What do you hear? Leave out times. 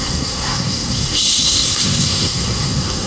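Dry spice seeds, cumin among them, poured into a hot iron wok in three short rattling bursts, over a wood fire that crackles with scattered clicks.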